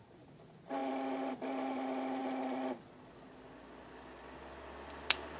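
Box fan motor with worn-out bearings running: a steady pitched tone for about two seconds, cutting out briefly once, then a whir that grows steadily louder, with two sharp clicks near the end. The bearings are shot.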